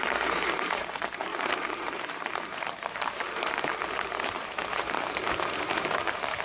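Light rain falling: a faint, steady patter of many small drop ticks.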